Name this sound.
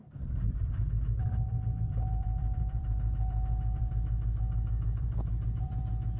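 diesel engine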